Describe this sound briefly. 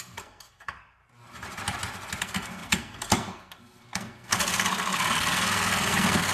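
Scattered knocks and clicks.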